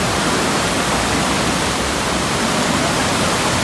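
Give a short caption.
Churning whitewater of a river standing wave, rushing steadily and evenly.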